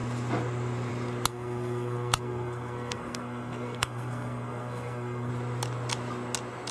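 About a dozen short, sharp metallic clicks from a jammed Boberg XR9-S pistol being worked by hand, irregularly spaced and coming closer together near the end, over a steady low hum. The pistol has a misfeed, and the magazine is stuck and will not come out.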